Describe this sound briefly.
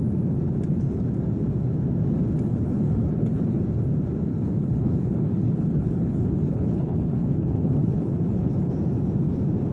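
Airbus A330 jet engines spooling up to takeoff thrust, heard from inside the cabin.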